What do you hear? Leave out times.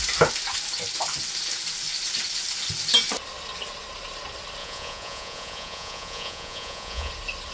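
Food sizzling in a frying pan, with knocks and clinks of utensils and cookware.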